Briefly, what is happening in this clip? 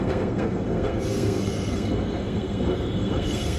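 Kolkata electric tram running at speed, heard from inside the car: a loud, steady rumble of wheels and running gear, with clicks over the rail joints and the wheels squealing on the rails now and then.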